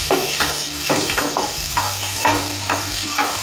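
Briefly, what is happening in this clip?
Freshly added sliced onions sizzling in hot ghee with whole spices.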